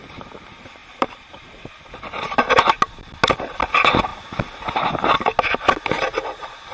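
Handling noise from a camera held in the hand on horseback: irregular knocks, scrapes and rubbing against the microphone. It comes as one knock about a second in, then a dense run of clatter from about two and a half to six and a half seconds in.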